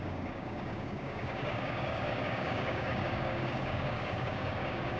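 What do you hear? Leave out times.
Tractor-trailer's diesel engine running, heard from inside the cab while the truck moves at low speed.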